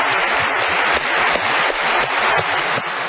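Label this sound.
applause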